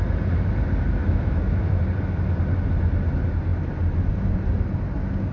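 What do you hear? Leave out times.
Steady road rumble and engine hum heard from inside a moving car's cabin.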